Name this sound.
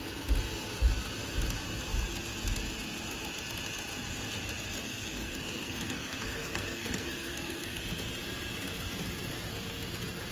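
model train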